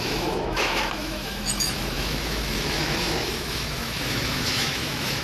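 A few short metallic clinks of a hand tool on the rocker arms and valve adjusters of a Volvo D13 diesel engine during valve adjustment, the sharpest about a second in. A steady background noise runs under them.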